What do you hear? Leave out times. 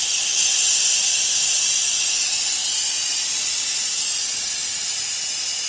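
Compressed air hissing out of a 1993 Craftsman 30-gallon air compressor as it is drained. The hiss slowly weakens as the pressure falls.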